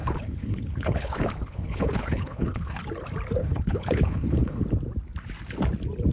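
Shallow water splashing and sloshing as a mesh net bag is dipped and swished through it, with wind rumbling on the microphone.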